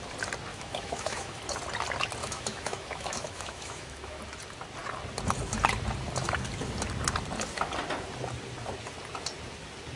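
Straw mushrooms being stirred and rubbed by hand in a bowl of water: irregular sloshing and splashing with many small wet clicks and knocks, busiest from about five to eight seconds in.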